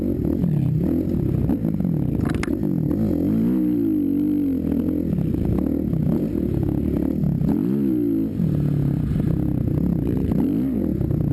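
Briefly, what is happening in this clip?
Dirt bike engine ridden hard.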